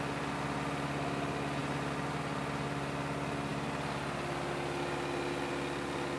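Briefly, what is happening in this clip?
Piper Cub's engine and propeller droning steadily, heard from inside the cockpit.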